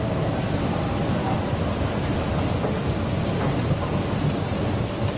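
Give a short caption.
Steady, loud low rumble of a running escalator in an underground MRT station.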